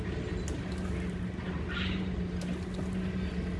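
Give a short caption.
A steady low engine hum with heavy rumble, holding one pitch throughout.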